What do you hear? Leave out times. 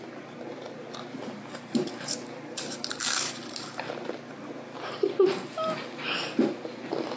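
Saltine crackers being broken and chewed: scattered small crunches and clicks.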